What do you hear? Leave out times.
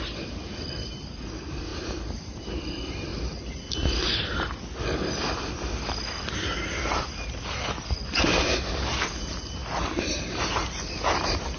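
Steady high-pitched insect chorus, with scattered rustles and soft knocks throughout.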